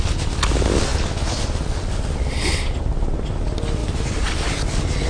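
Steady low wind rumble on the microphone, with clothing rustling and a few light knocks from handling.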